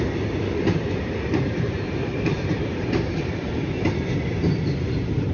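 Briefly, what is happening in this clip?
Freight train of covered sliding-wall box wagons rolling steadily past at close range: a continuous rumble of the wheels on the rails, with a rapid clatter of clicks.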